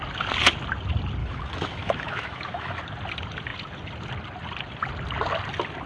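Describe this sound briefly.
Water rushing and splashing along the hull of a moving small boat.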